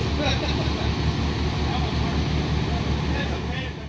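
Aerial ladder fire truck's diesel engine running with a fast, even low throb, with voices faint over it.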